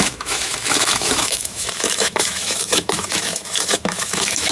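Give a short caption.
Slime being stretched, squeezed and pressed by hand, with many small sticky pops and clicks.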